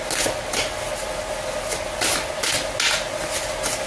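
Tarot cards being shuffled by hand: faint scattered clicks and snaps of the cards, with a sharper one about three seconds in.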